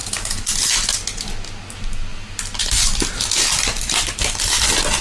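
Foil trading-card pack wrapper being torn open and crinkled by hand, in irregular crackles, loudest about three seconds in.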